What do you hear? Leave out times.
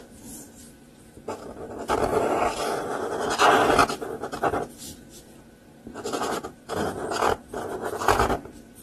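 Felt-tip marker scraping across paper as cursive letters are written, in a string of short strokes with brief pauses where the pen lifts.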